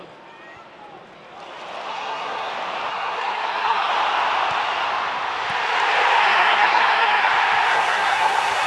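Large football stadium crowd, quiet for a moment, then swelling from about one and a half seconds in into a loud sustained roar of cheering that peaks just past the middle: the cheer of a home goal being scored.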